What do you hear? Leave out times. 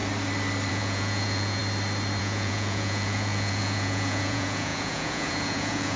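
Fire engine running loud and steady with a high whine over a low hum.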